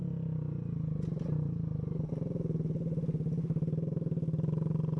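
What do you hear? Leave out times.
Kawasaki Z125 Pro's single-cylinder engine through its aftermarket exhaust, heard from the rider's seat while riding. Its pitch rises and drops back again and again as it pulls and shifts up.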